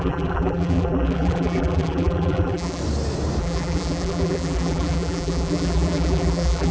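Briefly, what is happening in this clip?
Diesel passenger train moving slowly along a station platform, with a steady rumble of wheels on rails and running gear.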